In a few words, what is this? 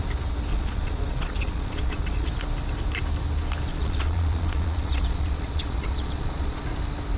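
insects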